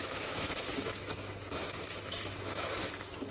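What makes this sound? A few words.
plastic bag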